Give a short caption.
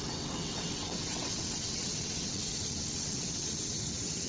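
Trains hauled by class 193 Siemens Vectron electric locomotives rolling past, a loud steady rumble of wheels on rails with high wheel squeal and some clickety-clack.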